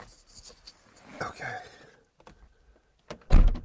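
Car door of a Mercedes R129 500SL shutting: a single heavy thump near the end, after a few seconds of faint shuffling.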